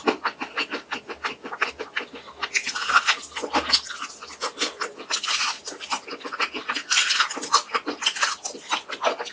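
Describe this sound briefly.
Seasoning-coated crispy fried chicken being bitten and chewed: a dense run of crisp crunches and wet mouth sounds, louder in stretches.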